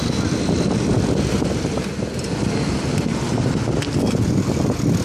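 Rumble of wind and road noise from a bicycle being ridden, picked up by a camera mounted on the handlebars, with scattered small clicks and rattles.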